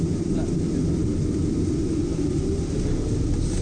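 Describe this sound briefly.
Cabin noise of a Boeing 777-200LR on its takeoff roll: the GE90 engines run at high thrust under a steady low rumble from the runway.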